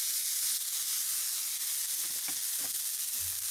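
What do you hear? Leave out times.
Ribeye steak searing on a hot flat-top griddle: a steady loud sizzle that swells and drops back suddenly several times.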